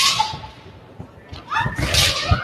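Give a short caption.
Kendo hall ambience.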